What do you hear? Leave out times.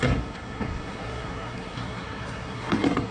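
Cordless electric ratchet spinning 10 mm bolts out of an alternator mount.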